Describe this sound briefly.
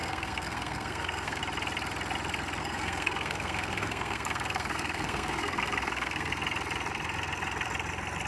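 Small diesel engine on a homemade buggy running just after starting, with a steady diesel clatter.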